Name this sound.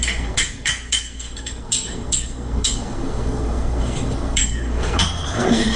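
glass bowl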